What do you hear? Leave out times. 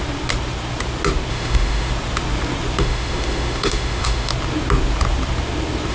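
Scattered sharp, irregularly spaced clicks of a thin lock pick working the pins of a Vachette VIP pin-tumbler lock.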